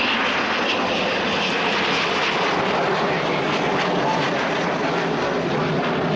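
Avro Vulcan XH558's four Rolls-Royce Olympus turbojets in flight: a loud, steady jet roar, with a high whistling tone that fades out in the first second.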